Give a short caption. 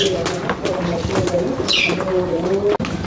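Birds calling: a low, wavering call runs steadily underneath.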